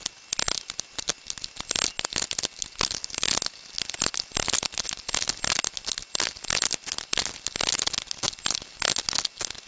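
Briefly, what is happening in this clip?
Cordless Ryobi 18-gauge brad nailer driving brads into pine parts, mixed with the knocks of the wood being handled.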